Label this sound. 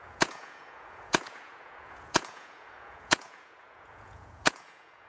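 carbine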